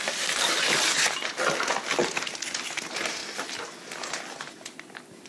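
Wrapping paper crinkling and rustling as a child handles a wrapped present, busiest in the first couple of seconds and dying away toward the end.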